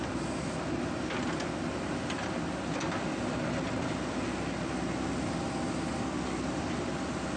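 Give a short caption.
JCB backhoe loader's diesel engine running steadily under load while the backhoe arm digs, with a tone that comes and goes over the engine drone.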